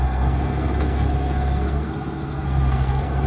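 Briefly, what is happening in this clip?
Takeuchi TL150 compact track loader's diesel engine running steadily as the machine works the ground with its bucket.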